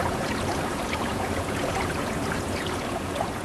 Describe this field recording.
Stream, Traffic Sound, Irrigation waterway, Zoom H2n MS+ XY